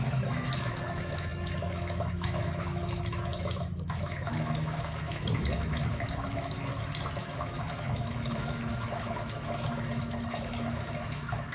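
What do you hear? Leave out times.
Kitchen tap running a thin, steady stream of water into a stainless steel sink.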